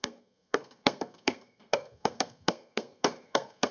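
Hand claps in a quick, slightly uneven rhythm, about four a second, during a break in the singing.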